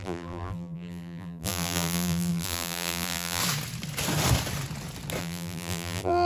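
A plastic bag of frozen food crinkling and rattling as it is pulled out of a freezer and handled, loud in several spells from about two seconds in.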